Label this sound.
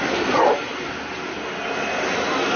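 dog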